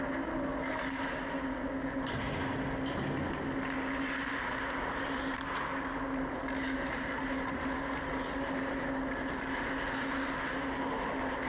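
Ice hockey play heard on the ice: a steady rush of skates on ice over a constant hum, with a couple of sharp knocks, one about two seconds in and one near the end.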